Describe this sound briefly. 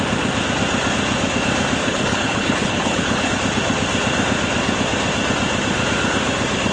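Mobile rice mill running steadily: its engine and milling machinery going at an even speed, with a steady high whine over the engine rhythm.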